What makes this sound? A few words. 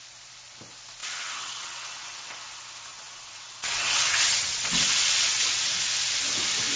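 frying steak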